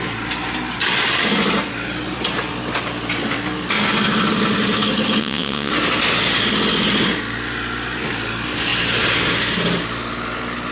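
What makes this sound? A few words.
excavator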